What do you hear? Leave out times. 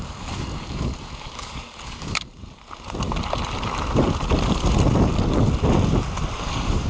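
Mountain bike rattling and clattering over a rough dirt trail.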